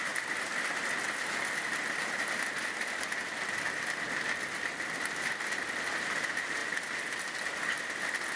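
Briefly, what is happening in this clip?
Small hail mixed with rain pelting a tiled patio and doormat: a dense, steady clatter of countless tiny impacts over a hiss.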